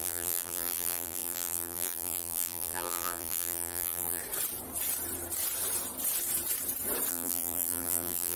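Body-camera sound of footsteps and rustling through dry leaf litter while following a tracking dog on a lead, over a steady hiss and a low steady hum.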